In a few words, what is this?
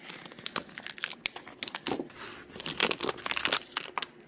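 food wrapper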